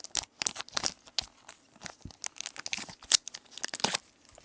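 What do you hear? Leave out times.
Gloved hands handling a trading card in a rigid clear plastic holder: an irregular string of short plastic clicks, scrapes and rustles.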